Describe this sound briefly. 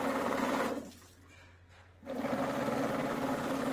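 Homemade belt-driven water pump running: a 775 DC motor turning a bicycle-hub pulley and impeller in a PVC-pipe housing gives a steady, loud whine.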